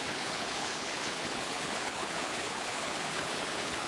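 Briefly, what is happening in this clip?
Water gushing from openings in the concrete walls of a canal lock and cascading over a ledge into the lock chamber: a steady, loud rush of falling water.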